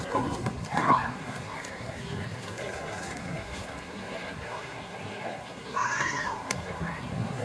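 Voices in the open air around a girls' soccer game: players and spectators talking and calling out indistinctly, with a short call about a second in and another, falling in pitch, about six seconds in.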